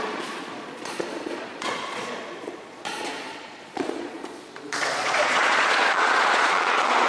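Badminton rally: sharp racket strikes on the shuttlecock, roughly one a second, ringing in a large hall. From about four and a half seconds in, spectators applaud for around three seconds, then the applause fades.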